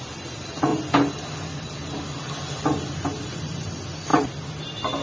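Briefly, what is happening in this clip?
Perforated steel spatula tapping and pressing on an urad dal adai on a black iron tawa, making about seven light knocks at uneven intervals over a steady low hum.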